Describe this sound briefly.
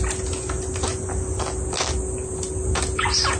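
Budgerigar tapping its beak against a small acrylic mirror, a run of sharp clicks, now quick, now spaced out.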